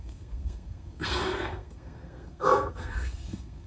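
A woman breathing hard between push-ups: a long exhale about a second in, then a shorter, louder sighing breath with a little voice in it near three seconds.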